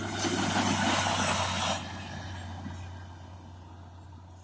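WM-15S rail draisine's diesel engine running with a steady low hum as it passes and pulls away, fading gradually. A loud rushing noise from the passing vehicle rises over the first second and cuts off suddenly about two seconds in.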